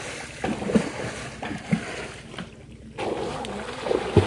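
Water splashing and churning as a man dives head-first into a shallow pond and kicks, with a few low thuds near the end.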